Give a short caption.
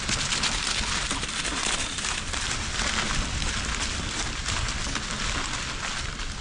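Bicycle tyres rolling over dry fallen leaves on a dirt trail: a steady crackling crunch, with a low rumble underneath.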